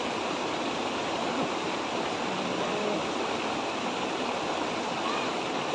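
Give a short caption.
Small stream rushing through a cascade of white water: a steady, even rush that does not change.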